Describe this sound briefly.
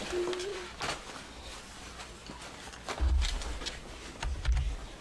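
Low bumps and light clicks of people shifting about and handling things near the microphone.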